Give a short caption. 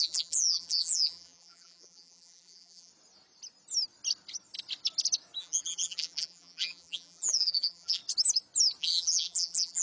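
A white-eye (pleci) singing the 'ngekek' style.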